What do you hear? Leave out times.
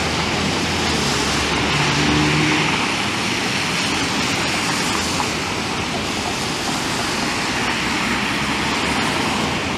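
Wet city street traffic.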